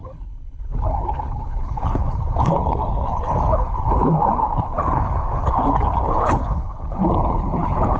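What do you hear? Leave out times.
Underwater sound heard through the camera.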